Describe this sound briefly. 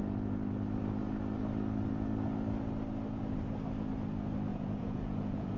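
Yamaha XSR155's single-cylinder engine running under way at a fairly steady cruising pace, with a rumble of wind noise underneath.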